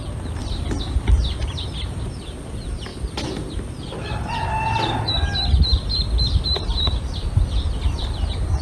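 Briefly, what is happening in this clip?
A brood of domestic ducklings peeping, many short high calls in quick runs that come and go.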